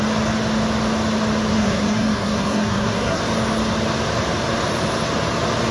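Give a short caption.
Heavy diesel power pack of a multi-axle modular transporter running under load.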